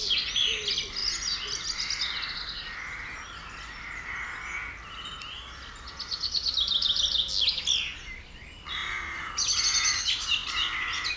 Soundscapes > Nature
An evening recording in a garden of a B&B in the Lake District.
birds, field, ambience, garden, recording, wind, gentle, sheep